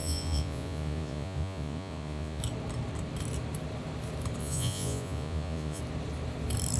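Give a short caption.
Kitchen knife cutting a flatfish's fillet away from its bones, the blade clicking against the bones in short irregular runs, over a steady low hum.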